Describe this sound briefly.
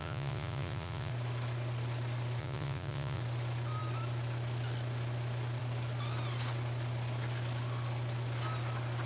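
Steady low electrical hum and a constant high-pitched whine from the recording equipment.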